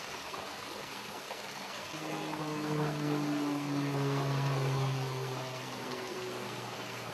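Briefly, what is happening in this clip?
Water trickling steadily into a garden pond.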